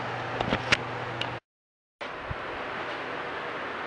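Steady workshop background noise with a low hum, a few short handling clicks about a second in, then a brief total dropout at an edit cut before the steady noise resumes.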